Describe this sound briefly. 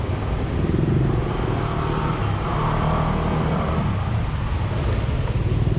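Motorcycle engine running with a steady low rumble amid surrounding road traffic, heard through a camera mounted on the bike.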